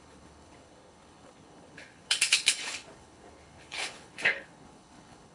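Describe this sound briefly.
A ratcheting torque wrench clicking in short quick runs, with single sharp clicks between them, as head-stud nuts are tightened to 35 foot-pounds, the first of three torque steps.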